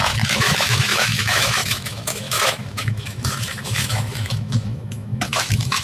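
Plastic instant-noodle packet crinkling and tearing open in the hands, in irregular crackles, with one sharper crack about two and a half seconds in.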